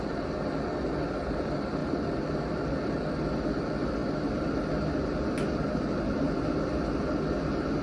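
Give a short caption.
Cosori electric glass kettle heating water.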